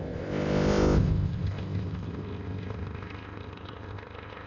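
Engine sound: a rushing swell that peaks about a second in and fades, then a steady engine drone.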